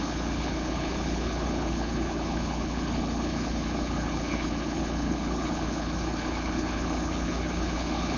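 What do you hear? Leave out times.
Portable band sawmills cutting logs, in three takes.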